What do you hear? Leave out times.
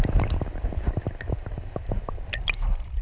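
Water splashing and gurgling around an action camera dipped under the surface.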